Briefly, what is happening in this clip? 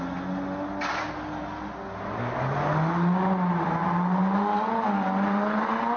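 Car engine running.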